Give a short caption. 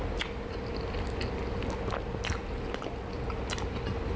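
A person chewing a mouthful of soft-bun chicken burger close to the microphone: frequent small wet mouth clicks and smacks at an irregular pace.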